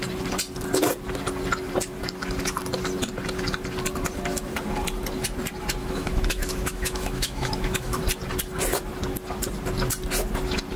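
Close-up eating sounds: wet mouth smacks and squelchy chewing of soft, milk-soaked rasmalai, with light clicks of a metal spoon, many short sharp clicks scattered throughout. Under them runs a steady electrical-sounding hum.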